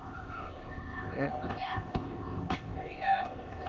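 Voices of players and spectators around a softball field, with a single sharp smack about two and a half seconds in and a loud shout right after it.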